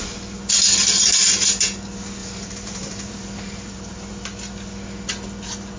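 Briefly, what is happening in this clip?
Kitchen clatter of dishes and utensils.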